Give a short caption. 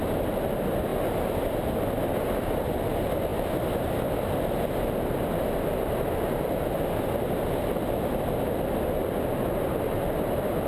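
Wind rushing over the microphone of a camera mounted on a hang glider's wing in flight: a loud, steady, low-pitched rush of air without a break.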